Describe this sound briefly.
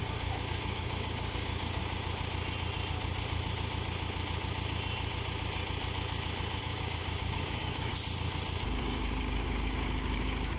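Diesel engine of an Escorts Hydra mobile crane running steadily at idle.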